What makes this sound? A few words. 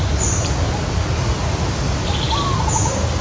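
bird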